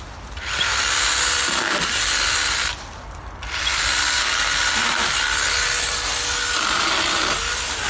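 Campagnola T-Cat battery-powered one-handed pruning saw, a small chainsaw with a 4-inch guide bar, cutting through a tree branch. It runs in two goes: a short one of about two seconds starting half a second in, then a longer one of about four seconds, until the branch is cut through.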